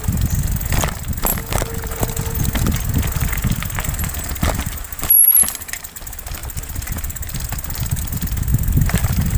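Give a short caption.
Bicycle riding over a rough dirt trail: low rumble of the tyres and wind on the handlebar-mounted phone, with frequent knocks and rattles from bumps.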